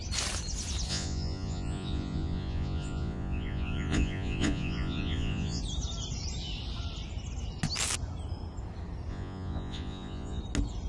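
Small plastic toy apples being plucked and dropped into a clear plastic toy trolley bin: a handful of sharp clicks and taps a few seconds apart, over a steady low background hiss with faint chirps.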